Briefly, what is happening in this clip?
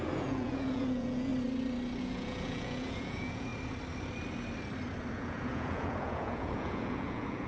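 Alexander Dennis buses passing close. First an Enviro400H hybrid double-decker's engine runs as it comes round the roundabout. After a sudden cut, an Enviro200 single-decker's diesel engine pulls away, rising and falling in pitch as it accelerates, with other road traffic around it.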